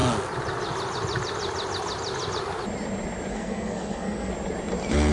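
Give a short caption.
Carpenter bee buzzing in two bursts.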